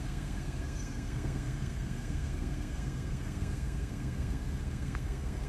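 Car driving slowly, heard from inside: a steady low rumble of engine and road noise, with a faint steady high tone above it.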